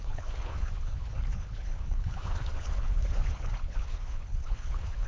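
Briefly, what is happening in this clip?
Steady low rumble of wind and lake water at the shore, with faint scattered scrapes and clicks as a carp is handled and unhooked on the gravel.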